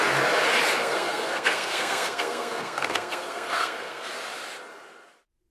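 Vacuum cleaner running as its nozzle works over the type bars of an old Underwood No. 5 typewriter, with a few sharp clicks. The sound fades out about five seconds in.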